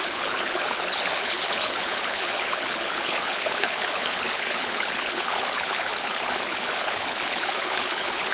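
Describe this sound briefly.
Shallow stream running steadily over rocks, with a few short clicks and scrapes from a large freshwater mussel shell being worked open by hand.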